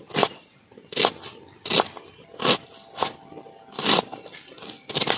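Knife chopping a red onion on a wooden cutting board: a slow, steady run of sharp crunching chops, about one every three-quarters of a second, the last one loudest.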